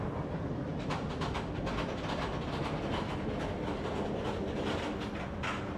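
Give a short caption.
Roller coaster train running along its steel track: a steady heavy rumble with a rapid clattering of wheels and track joints.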